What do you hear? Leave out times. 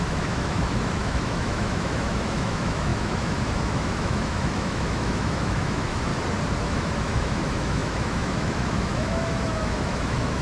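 A waterfall's steady, even rush of water.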